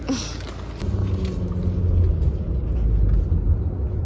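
Low, steady rumble of car road noise that grows louder about a second in, with a brief rustle near the start.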